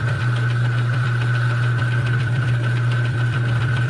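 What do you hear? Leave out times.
Metal lathe running, boring out a bearing hole in a steel angle-iron bracket.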